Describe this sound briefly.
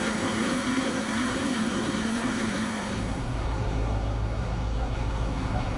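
Cessna 172's piston engine and propeller droning steadily in flight.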